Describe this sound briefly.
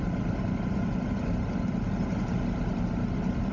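Engines idling in stopped city traffic: a motorcycle, a Triumph Street Triple RS, with an auto-rickshaw idling alongside, a steady low hum.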